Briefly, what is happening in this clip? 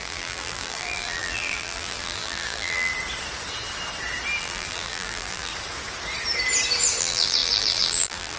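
Songbirds singing.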